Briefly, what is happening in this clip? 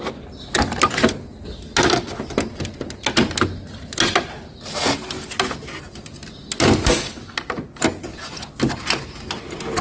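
Irregular plastic clicks and knocks as the locking tabs of a washing machine's plastic control-board housing are released and the board is handled, a few snaps louder than the rest.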